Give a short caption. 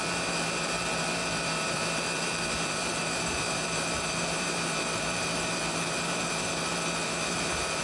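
Outdoor central air-conditioner condensing unit running: a steady hum with several constant tones over the rush of air from its top fan.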